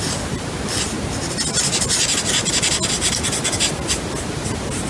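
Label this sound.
marker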